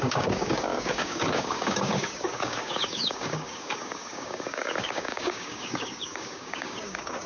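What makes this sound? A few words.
household clatter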